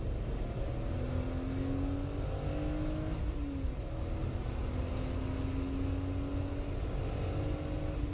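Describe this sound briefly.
BMW 328 engine heard from inside the cabin at race pace, its pitch climbing in repeated sweeps as it accelerates through the gears and falling away when it slows. Heavy road and tyre rumble from the wet track runs underneath.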